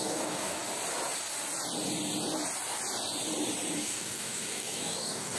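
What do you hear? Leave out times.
High-pressure washer lance blasting a jet of water against a truck's tarpaulin curtain side and rear mudguard: a steady hissing spray.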